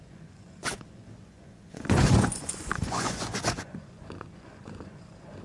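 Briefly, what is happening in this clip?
Rustling of a fabric cat play tunnel and scraping as a cat plays in it.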